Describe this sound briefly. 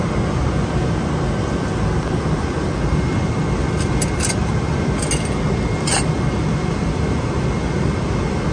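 Steady low rumble of an airliner cabin in cruise: engine and airflow noise, even in level throughout.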